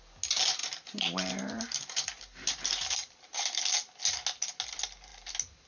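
Rummaging for a makeup brush: a quick, uneven run of clicks and clatters as small hard brush handles and makeup items knock together.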